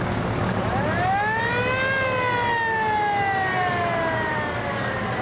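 Fire truck siren winding up over about a second, then slowly winding back down over the next three seconds, over the low running of passing trucks' engines.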